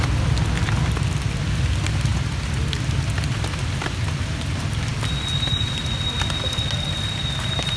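Light rain pattering, an even hiss dotted with small clicks, over a low rumble on the microphone. A thin, steady high tone comes in about halfway through and holds.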